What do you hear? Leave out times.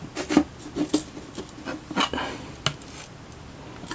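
Scattered light clicks and rustles of hands handling a camera and test rig, with no motor running.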